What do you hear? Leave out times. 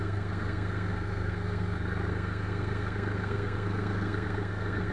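Steady low engine hum of a vehicle driving slowly, heard from inside its cab.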